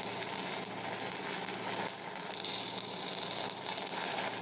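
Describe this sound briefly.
Stick-welding arc from a 1/8-inch 7018 rod at about 120 amps, crackling and hissing steadily.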